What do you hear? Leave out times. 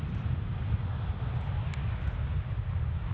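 Twin-engine jet airliner's engines at takeoff power on its takeoff roll: a loud, steady, deep rumble as it speeds down the runway.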